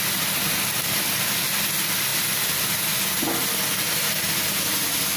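Besan pakodas deep-frying in hot oil in a kadhai: a steady sizzle, with one short sharper sound just before three and a half seconds in as more battered pieces are dropped into the oil.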